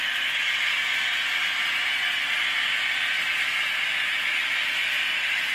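Model freight train of grain hopper wagons rolling along the track: a steady, even rolling noise of small wheels on the rails.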